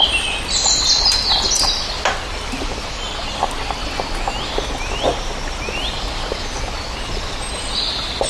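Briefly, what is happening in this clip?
Wire whisk stirring in a stainless-steel saucepan, its wires ticking faintly and irregularly against the pan. Faint bird chirps sound in the background now and then.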